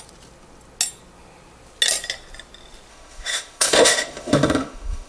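Metal spoon and glass bowl clinking and knocking as pork belly is scooped from the bowl, a few scattered clinks at first and a louder cluster of clinks and knocks about four seconds in.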